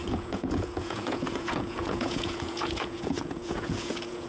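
Cardboard box being handled and slid up off a plastic pool filter pump: scattered knocks, scrapes and rustles of cardboard. A steady hum runs underneath.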